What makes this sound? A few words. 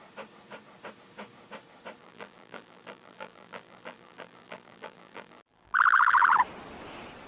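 dog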